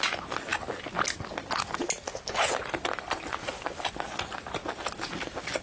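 Close-up mouth sounds of a person chewing spicy seafood: irregular wet, crunchy clicks and smacks. Shellfish shell crackles as gloved hands pull it apart.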